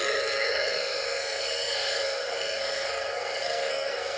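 Bench grinder with a CBN wheel running while the steel edge of a gouge is ground on it: a steady grinding hiss over the motor's steady tone.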